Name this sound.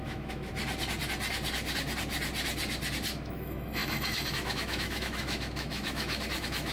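sandpaper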